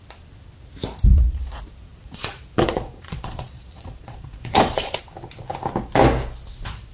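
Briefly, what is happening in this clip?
Neodymium magnet balls being handled.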